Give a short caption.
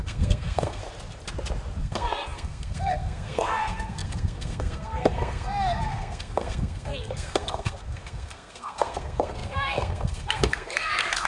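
A soft tennis rally: the rubber ball is struck by rackets and bounces off the court in sharp knocks, and players' feet move on the court. Voices and shouts come and go throughout, over a steady low rumble.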